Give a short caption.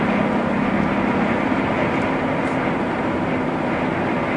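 Steady engine and tyre noise of a car driving at speed along an open road.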